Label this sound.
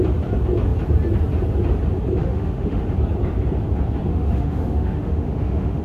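train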